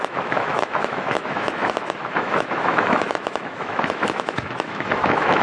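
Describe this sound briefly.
Aerial fireworks display: a dense, continuous crackle of many sharp pops from bursting shells and crackling stars.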